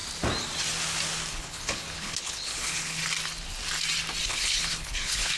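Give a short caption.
Tent fabric rustling and crinkling as a Captain Stag tunnel tent is collapsed and its poles are handled, with many small clicks. A faint steady low hum runs underneath.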